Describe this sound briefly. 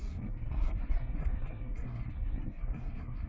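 Cabin noise of an SJ X2000 high-speed train at speed.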